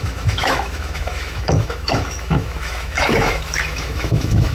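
Bathwater splashing in a tub around a puppy being washed: several separate splashes, the loudest about three seconds in.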